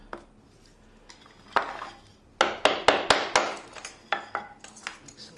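Bushcraft knife cutting very dry kindling on a wooden log round: sharp knocks and scrapes of blade on wood. A quick run of about six strikes in a second comes near the middle, with a few more spaced out after.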